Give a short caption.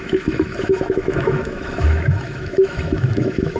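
Sea water heard through an action camera's waterproof housing as it goes under.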